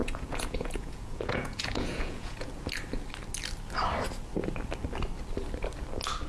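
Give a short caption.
Close-miked chewing of a mouthful of soft cream cake, with many short sharp mouth clicks throughout.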